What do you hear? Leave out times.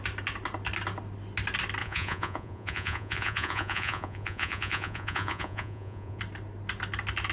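Typing on a NuPhy Air96 low-profile mechanical keyboard with Gateron x NuPhy Low-profile 2.0 Daisy linear switches and nSA doubleshot PBT keycaps: quick runs of keystrokes broken by several brief pauses.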